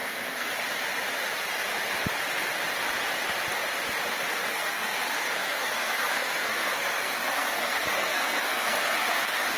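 Steady rushing of a stream, slowly getting a little louder, with one sharp click about two seconds in and a few fainter knocks later.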